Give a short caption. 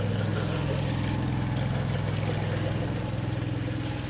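Small gasoline engine of a walk-behind power trowel running steadily while troweling fresh concrete, with three brief gaps where the sound cuts out.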